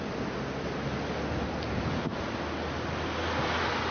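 Wind rushing over the microphone of a camera carried on a moving bicycle, a steady noise with a low rumble that swells slightly near the end.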